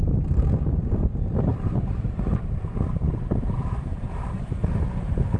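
JCB 3DX backhoe loader's four-cylinder diesel engine running as the machine drives over rough ground, a steady low rumble, with wind buffeting the microphone.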